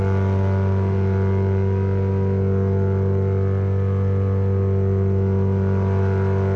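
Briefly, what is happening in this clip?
Paramotor engine and propeller running at a steady cruise throttle in flight, a constant drone that never changes pitch.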